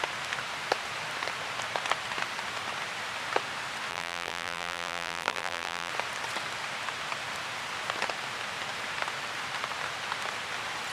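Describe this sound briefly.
Steady rain falling in a pine forest, a constant hiss with many scattered sharp drop ticks.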